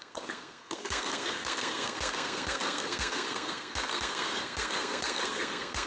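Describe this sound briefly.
Fireworks going off.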